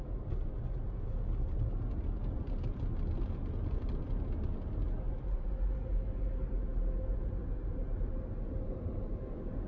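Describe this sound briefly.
Car wash tunnel's blower dryers running.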